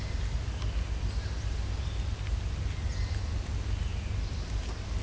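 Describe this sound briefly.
Outdoor ambience.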